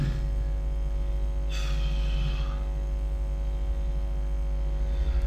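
Steady low electrical mains hum picked up by the recording microphone. About two seconds in, a brief higher sound lasts roughly a second.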